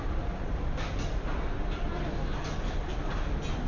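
Airport terminal café ambience: a steady low rumble under an indistinct murmur of voices, with a few light clicks and knocks scattered through.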